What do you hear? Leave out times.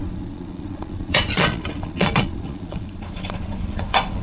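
Metal spatula and ladle clinking, knocking and scraping against a wok, a soup bowl and a plate while food is served.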